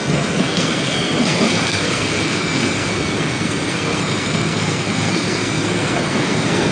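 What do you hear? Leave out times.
Steady outdoor background noise, a low rumble and hiss like distant traffic.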